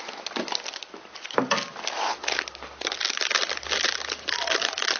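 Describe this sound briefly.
A crinkly packet of tea being handled and opened, with long stretches of rustling and crackling.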